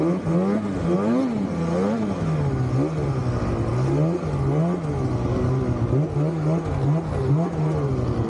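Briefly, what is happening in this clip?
Snowmobile engine running under way, revving up and down again and again as the throttle is worked.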